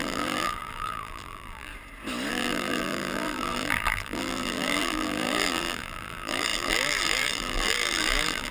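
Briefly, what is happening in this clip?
Dirt bike engine running hard under the rider, its pitch rising and falling again and again as the throttle is worked through the trail's turns and bumps.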